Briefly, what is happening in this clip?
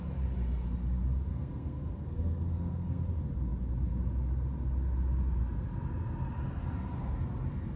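Car driving on city roads.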